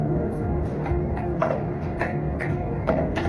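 A string of about seven quick, irregular key or button clicks, like typing on an ultrasound machine's console, over a steady low machine hum.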